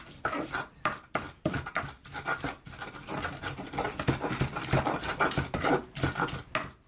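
Pestle grinding red chilies, garlic and salt in a cobek (Indonesian mortar), a steady run of rasping, scraping strokes as the spices are crushed into a paste.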